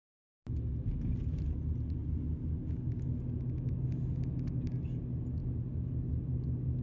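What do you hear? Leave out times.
Steady low rumble of a moving car heard from inside the cabin: engine and tyre noise.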